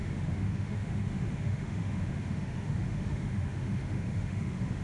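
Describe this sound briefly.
John Deere S770 combine running steadily while harvesting corn, heard from inside the cab as an even, low rumble.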